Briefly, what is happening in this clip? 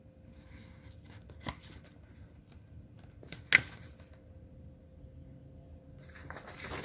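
Paper pages of a service manual being handled and turned.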